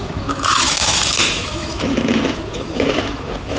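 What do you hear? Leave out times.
A person biting into a crispy white cracker.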